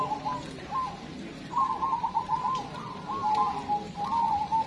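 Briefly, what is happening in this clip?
A chorus of caged zebra doves (perkutut) cooing, their rapid, bubbling call phrases overlapping almost without a break.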